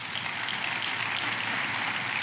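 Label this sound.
applause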